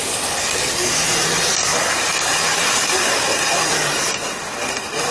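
N-gauge model train camera car running along the layout track: a steady, quiet hiss of small wheels rolling on rail, with faint voices murmuring in the hall.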